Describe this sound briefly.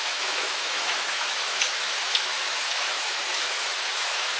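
Steady rain falling, an even hiss scattered with the ticks of single drops, a few of them louder.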